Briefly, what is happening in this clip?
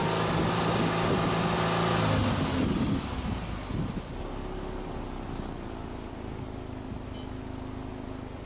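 Subaru Impreza WRX STI hatchback's turbocharged flat-four boxer engine, heard at its quad exhaust tailpipes. It is held at steady raised revs.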